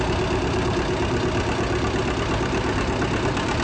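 1951 John Deere AR's two-cylinder engine running steadily under heavy load as the tractor pulls a weight-transfer sled.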